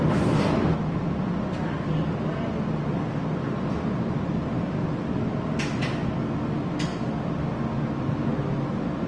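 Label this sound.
room noise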